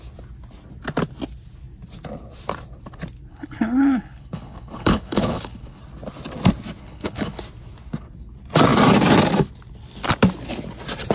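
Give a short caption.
Unpacking and handling noises from a plastic-wrapped storage bag: scattered clicks and knocks.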